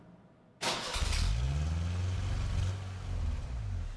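Exhaust of a 1986 Ford Ranger's carbureted 2.0 L four-cylinder engine, coming in suddenly about a second in, rising briefly in pitch, then running steadily and easing off near the end.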